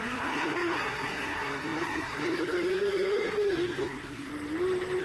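A 6S electric radio-controlled speedboat's motor whining as the boat runs across the water, its pitch rising and falling with the throttle, over a steady hiss.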